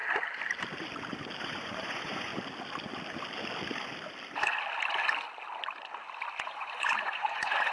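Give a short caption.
Choppy sea water splashing and sloshing against a sit-on-top kayak's hull, close to a deck-mounted camera. The sound changes abruptly several times.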